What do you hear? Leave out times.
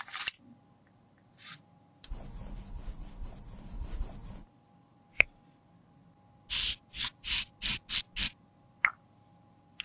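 Handling and working pressed makeup powder in its compact and pan.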